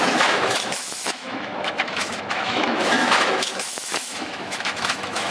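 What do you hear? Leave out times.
Rotary pouch packing machine running.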